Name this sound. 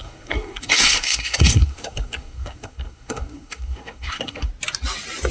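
fabric rustling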